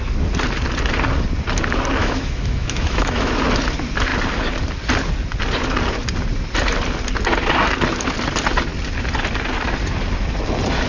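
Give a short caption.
Mountain bike riding down a dirt trail: wind buffets the microphone with a deep, steady rumble, over the rolling noise of tyres on loose ground and frequent sharp clicks and rattles from the bike.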